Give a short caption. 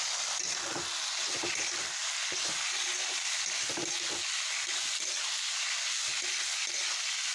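Pigeon meat frying in hot oil in a metal kadai: a steady sizzle, with a spoon scraping and knocking against the pan as it is stirred.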